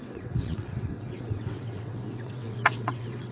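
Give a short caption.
Domestic pigeons cooing.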